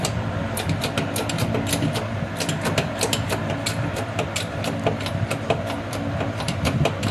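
Hydraulic bottle jack being pumped by its handle to raise a car, clicking rapidly and irregularly with the strokes.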